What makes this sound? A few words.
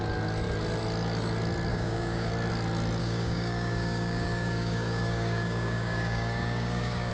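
leaf blower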